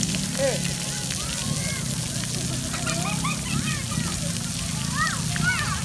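Floor fountain water jets spraying and splashing onto wet paving, a steady hiss of water, with voices calling out briefly now and then.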